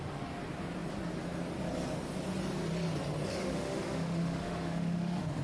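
Motor vehicle running, with a steady low drone whose pitch shifts, swelling louder between about one and a half and five and a half seconds in.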